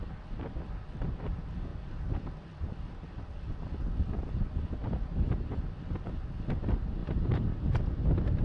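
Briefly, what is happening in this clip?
Wind buffeting the microphone of a bicycle-mounted Cycliq camera at racing speed, over a steady low road rumble.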